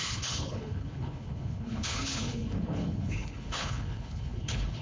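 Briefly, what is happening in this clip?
Handling noise: a string of short, sharp clicks and rustles, about a dozen scattered through, over a steady low hum.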